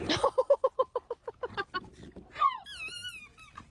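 Dogs vocalizing in rough play: a quick run of short pitched yips, about eight a second, then one long wavering whine.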